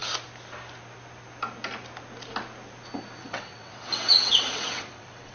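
Light knocks and handling clicks of log swing parts, then about four seconds in a scraping rub with brief squeaks lasting about a second, as a cedar log arm is pushed up against the swing's back.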